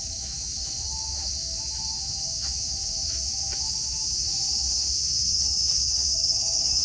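Chorus of summer cicadas: a dense, high-pitched drone that swells louder over the few seconds.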